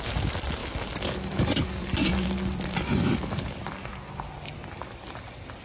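Thick cream sauce with chicken and mushrooms bubbling and sizzling in a wide pan as a metal spatula stirs through it. A sharp knock of the spatula against the pan comes about two seconds in.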